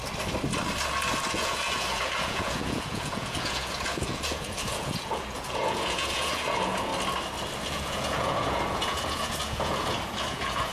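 Long-reach demolition excavator's diesel engine running steadily, with irregular cracking, crunching and clattering of concrete and rebar as its boom-mounted crusher jaw bites into the building frame and debris falls.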